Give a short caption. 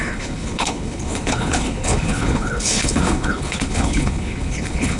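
Scattered light clicks and knocks of PVC conduit and fittings being handled, over a low steady outdoor rumble, with faint bird calls now and then.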